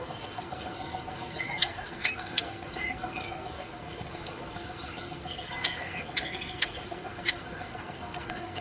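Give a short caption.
Outdoor birdsong: scattered chirps and short calls from birds, with sharp clicks here and there, often in quick pairs or threes, over a steady faint hum.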